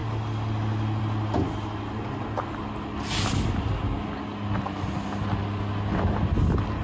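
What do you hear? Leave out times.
Mack LR rear-loader garbage truck's diesel engine idling steadily.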